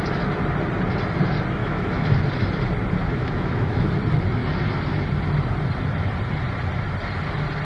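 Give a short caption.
Car engine and road noise heard from inside the moving car's cabin: a steady low rumble whose engine note shifts up and down in pitch as the car speeds up and slows in traffic.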